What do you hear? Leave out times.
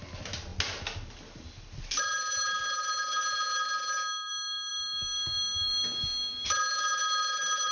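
Telephone ringing.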